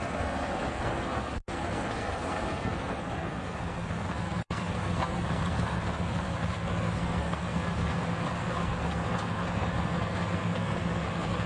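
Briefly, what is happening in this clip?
Gipo R131C tracked mobile crusher running under load: a steady, loud mix of engine, crusher and conveyor noise with a low hum, as crushed rock pours off the discharge conveyor onto the stockpile.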